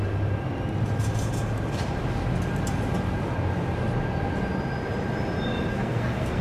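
NJ Transit commuter train moving through the station: a steady low hum under the rush of wheels on rail, with faint thin high squeals.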